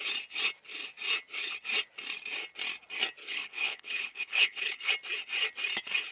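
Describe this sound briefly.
Hand bow saw cross-cutting a log, in rapid, steady back-and-forth strokes of the blade through the wood.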